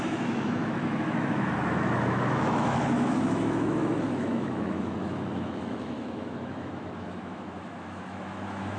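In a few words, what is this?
fire engine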